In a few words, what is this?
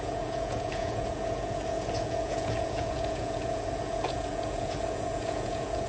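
electric motor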